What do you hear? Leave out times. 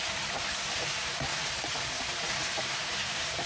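Mutton pieces sizzling in hot oil in a nonstick wok as they fry with spices, stirred with a wooden spatula that makes scattered small scrapes and taps against the pan.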